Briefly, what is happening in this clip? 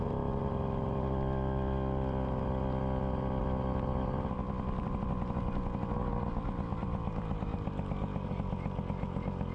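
Tomos moped's small two-stroke engine with a Tecno Bullet expansion exhaust, running under way.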